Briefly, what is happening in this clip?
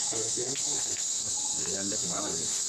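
Steady high-pitched drone of an insect chorus.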